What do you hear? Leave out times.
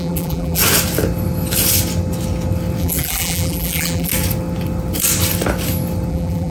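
Garlic cloves being peeled and trimmed by hand.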